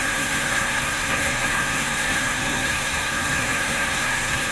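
Hot-air heat welding gun running steadily, its blower air rushing through a speed-weld nozzle as linoleum weld rod is fed into the routed seam. It makes an even hiss with a faint steady whine.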